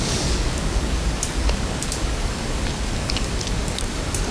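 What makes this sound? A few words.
computer mouse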